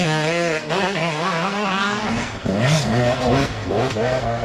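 Enduro motorcycle engines revving hard, one bike after another, the pitch rising and falling quickly as the riders work the throttle on loose forest ground. A second engine rises in about three seconds in.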